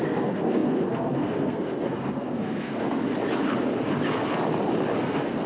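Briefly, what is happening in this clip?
Curling stone rumbling steadily down the ice while corn brooms sweep in front of it, with faint brushing strokes over the low rumble.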